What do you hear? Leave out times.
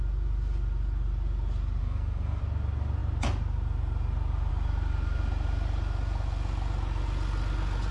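The 1997 Porsche 911's air-cooled 3.6-litre flat-six is idling steadily, still warming up after a cold start.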